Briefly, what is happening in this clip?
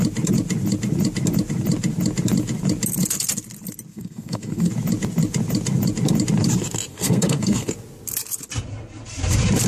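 1978 Chevrolet C10 pickup's engine cranking over on the starter in several long bursts during a cold start while the gas pedal is pumped.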